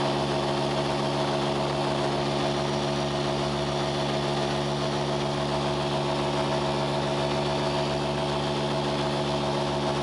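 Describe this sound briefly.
An engine running at a constant speed: a steady hum that neither rises nor falls in pitch.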